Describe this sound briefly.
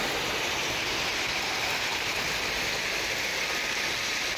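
Steady, even rushing noise of outdoor city ambience, the general roar of traffic on the surrounding roads, with no single event standing out.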